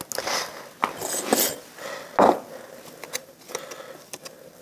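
A metal fork tapping and scraping in a small wooden bowl as avocado is mashed, in short irregular bursts, with one sharper knock about two and a half seconds in.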